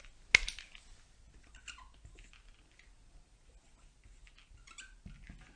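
Felt-tip marker squeaking and scratching in short strokes on a whiteboard as words are written, with one sharp tap against the board a little under half a second in.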